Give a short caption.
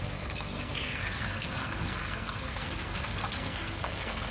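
Marinated anchovies frying in hot oil in a pan.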